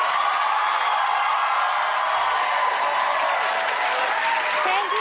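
Studio audience applauding and cheering, a steady wash of clapping, with a voice coming in near the end.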